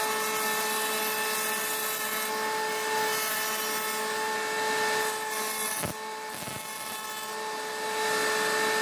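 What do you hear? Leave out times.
Router mounted in a router table running with a steady whine while its bit trims the edge of a chipboard strip fed along the fence.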